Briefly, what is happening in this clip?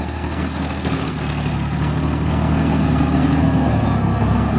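Sonalika DI-50 RX Supreme tractor's diesel engine running steadily as it drives through a flooded paddy field, pulling a rotary tiller through the water.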